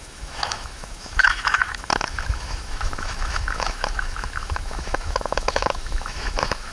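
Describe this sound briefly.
Mountain bike on a gravel track: irregular crunching and clicking of loose stones under the tyres, with small rattles.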